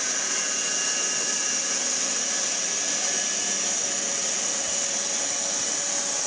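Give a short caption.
Rhino 500 band sawmill cutting lengthwise through a log: the band-saw blade and its motor running steadily under load, with a steady high-pitched whine.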